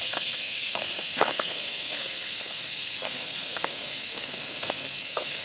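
Soft footsteps on a concrete pavement, about two steps a second and uneven, over a steady high hiss.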